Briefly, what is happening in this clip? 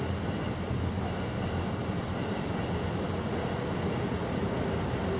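Steady low rumble of distant vehicles.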